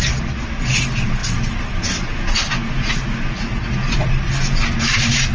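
Crunchy chewing of crispy deep-fried pork intestine (chicharon bulaklak): a string of irregular sharp crunches, close to the microphone, over a steady low hum.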